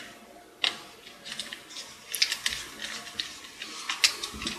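Small clicks and taps of a plastic laptop drive caddy holding a 2.5-inch SSD as it is handled and fitted, with light ticks of a small screwdriver. Scattered single clicks at first, growing busier, with a few duller knocks near the end.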